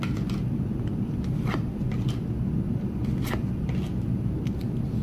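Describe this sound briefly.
Panini NBA Hoops basketball trading cards handled and flipped through by hand: soft, scattered clicks and slides of cardstock.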